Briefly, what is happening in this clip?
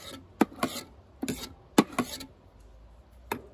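Metal spoon scraping tomato paste out of an enamel bowl and knocking it into a glass jar.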